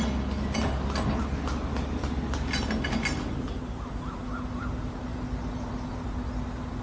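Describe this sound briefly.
Tracked excavator's diesel engine running steadily.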